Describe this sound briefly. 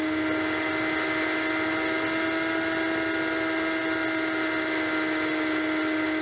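Honda Magna motorcycle's V4 engine running steadily at highway cruising speed, heard from the handlebars as one steady droning tone over a rush of noise.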